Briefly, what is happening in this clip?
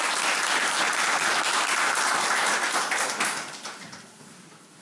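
Audience applauding to welcome a speaker who has just been introduced.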